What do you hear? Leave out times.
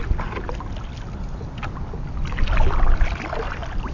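Kayak paddle strokes in shallow water.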